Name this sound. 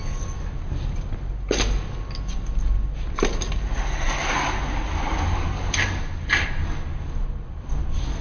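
radar cart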